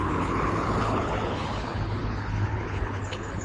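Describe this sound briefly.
Road traffic: cars passing on the road, tyre noise swelling and fading in several passes.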